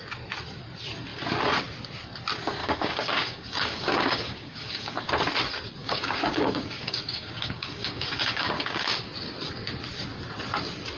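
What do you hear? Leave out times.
Paper pages of a handmade ring-bound book being turned by hand.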